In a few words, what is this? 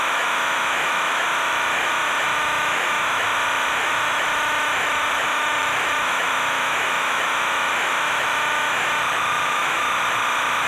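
hiss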